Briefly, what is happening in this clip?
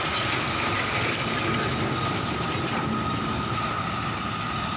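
Narrow-gauge diesel plantation locomotive hauling rubber-latex tank wagons, approaching and running past: engine running and wheels on the rails, with a steady high whine throughout.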